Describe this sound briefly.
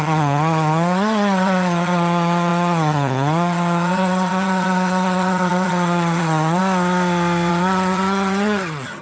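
Stihl MS 462 C two-stroke chainsaw held at full throttle while cutting, its pitch sagging briefly several times as the chain bites into the wood.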